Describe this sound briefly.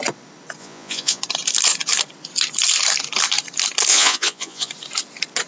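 Trading cards being flicked and slid against one another by hand.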